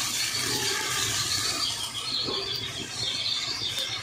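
Small birds chirping over and over, over a steady background hiss.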